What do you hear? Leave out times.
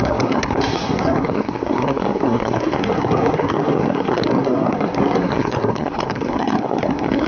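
Riding a bicycle in city traffic, heard from a bike-mounted camera: steady road and tyre rumble with wind on the microphone and many sharp clicks and rattles over bumps.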